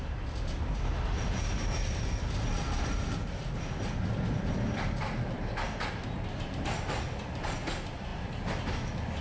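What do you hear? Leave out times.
Tatra T4D tram and B4D trailer running over street track, heard from inside the car: a low rumble with frequent clicks and knocks from the wheels on the rails.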